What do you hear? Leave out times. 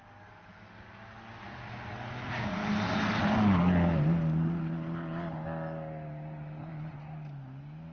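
Rally cars racing past on a tarmac stage one after another, engines revving hard with pitch rising and dropping through gear changes as each approaches, goes by and fades. Two passes, each starting suddenly where the sound is cut.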